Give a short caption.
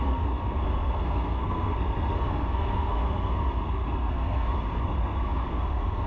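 Motorcycle on the move at a steady speed: a loud, unbroken rush of engine, wind and road noise that holds even throughout.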